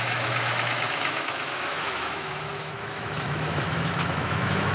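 Truck engine heard from inside the cab, running steadily, then rising in pitch and growing louder about three seconds in as it is given more throttle.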